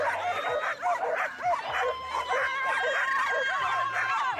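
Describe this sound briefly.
Excited flyball dogs barking, yelping and howling with no pause, several calls overlapping.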